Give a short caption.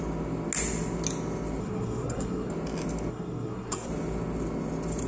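A few faint clicks of a metal hand instrument scraping a plaster dental model.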